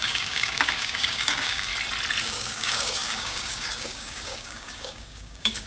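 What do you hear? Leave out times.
Chilli sambal sizzling in a hot stainless-steel wok just after tamarind juice is added.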